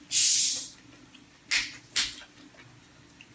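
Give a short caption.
Hand-eating noises at a shared table.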